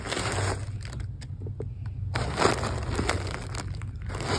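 Tissue paper crinkling in three bursts as a book is drawn out of its wrapping and handled.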